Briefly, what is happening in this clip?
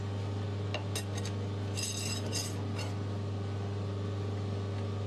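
Metal clinks and knocks as an ER40 collet and its chuck on a metal lathe are handled and tightened, over a steady low hum.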